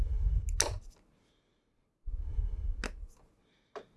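Sharp plastic clicks and snaps of a printer ink cartridge being handled, its protective clip pulled off and the cartridge pushed into the print-head carriage, over two stretches of low handling thumps about a second long each.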